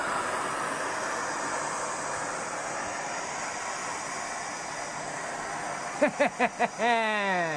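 Bernzomatic gas torch with a Searzall attachment lighting with a click, then its flame hissing steadily as the Searzall's mesh heats up. Near the end a man's voice breaks in: a few short sounds, then a long one falling in pitch.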